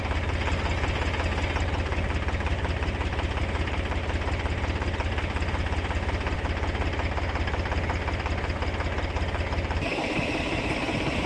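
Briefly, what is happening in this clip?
Tractor engine running steadily at a constant speed, driving the mounted sprayer pump, with a low, even chugging drone.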